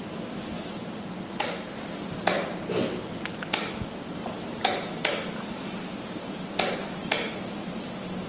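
Wooden chess pieces set down on a board and chess clock buttons pressed during fast play: about ten sharp clicks, several in quick pairs, over a steady low hum.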